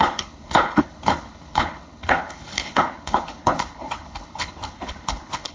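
Kitchen knife chopping celery leaves on a flexible cutting mat, a sharp knock from each stroke about twice a second, then lighter and quicker strokes in the last two seconds.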